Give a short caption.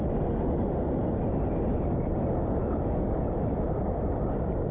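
Steady rush of wind buffeting the microphone of a camera mounted on a bicycle riding at speed.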